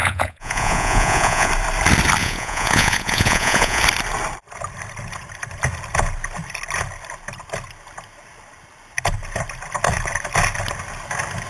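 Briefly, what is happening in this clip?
River water rushing and splashing around a kayak, heard through several cut-together clips.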